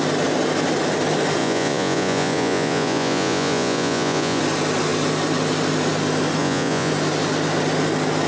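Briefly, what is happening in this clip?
Robin DR400 light aircraft's piston engine and propeller droning steadily, heard inside the cabin on final approach to land.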